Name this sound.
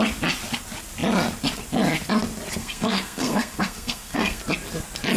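dog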